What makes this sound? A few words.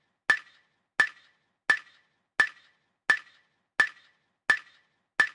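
metal bat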